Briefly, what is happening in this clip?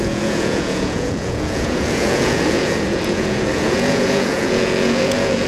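Dirt Super Late Model's V8 racing engine heard from inside the cockpit, running hard under racing load.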